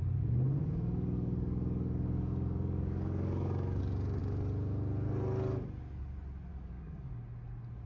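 Mercury Grand Marquis GS V8 with a loud exhaust, heard from inside the cabin, accelerating at part throttle. The revs climb and hold loud for about five seconds, then the note drops suddenly to a lower cruising drone as the throttle is lifted.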